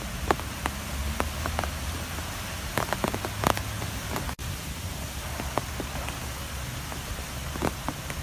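Rain falling steadily, with scattered individual drops tapping sharply close by over a low rumble. The sound cuts out for an instant about halfway through.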